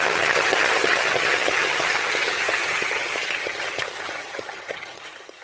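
Audience applauding, a dense patter of many hands clapping that dies away over the last few seconds and then cuts off to silence.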